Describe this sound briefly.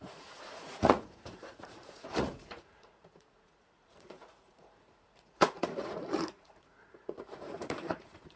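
Cardboard shipping boxes being unpacked.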